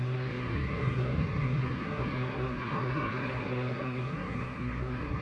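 ATR turboprop airliner's engines and propellers running at low power as it taxis: a steady drone with a low hum underneath. A short thump near the end.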